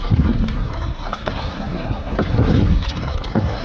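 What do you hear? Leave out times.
A kayak being paddled on the sea.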